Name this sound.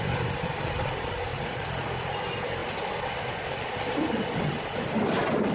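chain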